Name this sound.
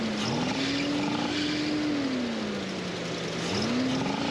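truck engine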